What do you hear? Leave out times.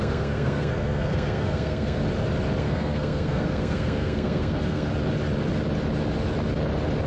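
Motorcycle engine running hard at a nearly steady high speed, heard from on board the bike with wind and road noise over it.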